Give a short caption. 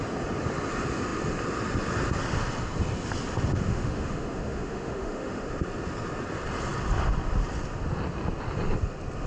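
Steady wash of ocean surf with wind buffeting the microphone, and a few small knocks.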